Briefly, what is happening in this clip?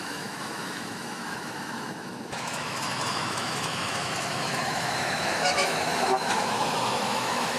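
Heavy lorries driving past, their diesel engines running, with tyre noise.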